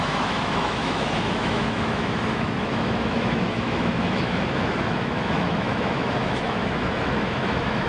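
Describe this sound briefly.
Road traffic passing: motor vehicle engines running with tyre noise, the engine pitch shifting as vehicles go by.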